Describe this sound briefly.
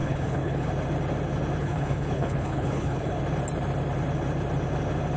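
An engine idling steadily, its pitch and level unchanging.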